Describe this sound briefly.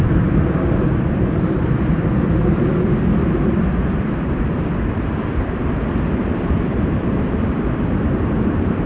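Steady low outdoor rumble.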